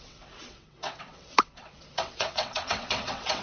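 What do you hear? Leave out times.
Dry rice grains spilled on a wooden floor crackling and skittering as a cat paws and scrabbles through them.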